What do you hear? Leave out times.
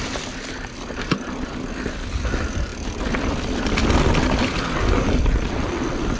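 Mountain bike riding a dirt trail: wind rumbling on the microphone, tyres on dirt, and frequent rattles and knocks from the bike over bumps.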